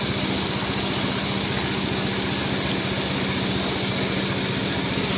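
Aprilia Storm 125 scooter's single-cylinder engine idling steadily, with a faint high whine above the hum.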